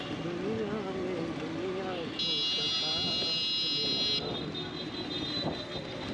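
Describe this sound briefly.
Street traffic heard from a moving rickshaw.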